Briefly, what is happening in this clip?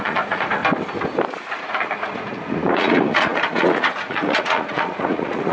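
ACE backhoe loader working its backhoe arm and bucket in rocky soil.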